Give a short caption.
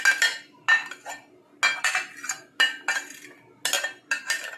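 Spatula tapping and scraping against a glass bowl while shredded chicken is emptied out: a run of irregular sharp clinks and knocks, over a faint steady hum.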